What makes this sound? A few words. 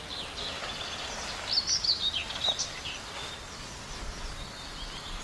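bird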